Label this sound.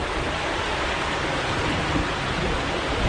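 water slide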